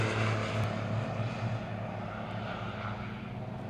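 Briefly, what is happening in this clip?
Extra 300 aerobatic plane's piston engine and propeller passing overhead.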